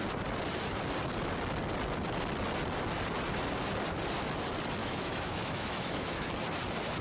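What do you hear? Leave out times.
Wind rushing and buffeting over the microphone of a vehicle moving at road speed: a loud, steady rush with no distinct engine note.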